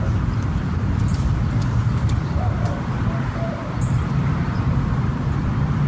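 Steady low outdoor rumble with a bird's faint, short cooing notes near the start and again about two and a half seconds in, plus a few faint ticks.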